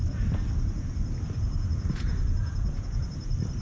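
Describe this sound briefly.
Steady chorus of insects, a high shrill pulsing drone that does not let up, over a low rumble, with a few short faint chirps now and then.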